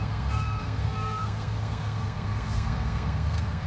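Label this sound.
reversing alarm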